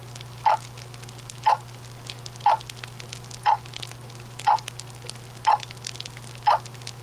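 A soft tick about once a second, as regular as a clock, over a steady low hum and faint scattered crackle.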